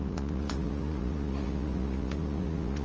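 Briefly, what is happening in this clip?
Steady low electrical hum, with a few faint, sharp clicks spread out from a razor blade cutting grooves into craft foam on a cutting mat.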